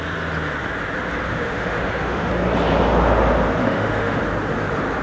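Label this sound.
engine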